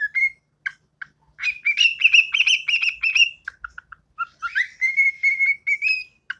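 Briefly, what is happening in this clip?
Young cockatiel singing. It starts with whistled phrases separated by pauses.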